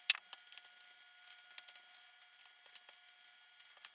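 Screwdriver turning out the screws of a Roomba 530's plastic top cover: one sharp click about a third of a second in, then scattered faint ticks and clicks.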